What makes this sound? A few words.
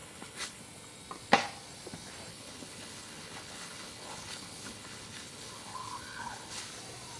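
footsteps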